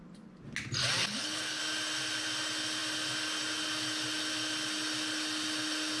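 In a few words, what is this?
cordless drill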